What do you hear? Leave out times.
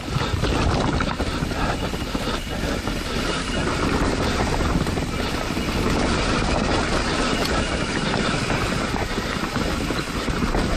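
Mountain bike ridden fast down a rocky, leaf-strewn dirt trail, heard from a camera on the rider: a steady rush of tyre noise broken by frequent knocks and rattles as the wheels hit rocks and roots.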